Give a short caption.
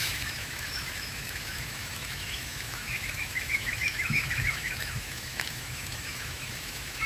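Steady light rain on an open rural plot, with scattered high chirping calls and a few sharp ticks.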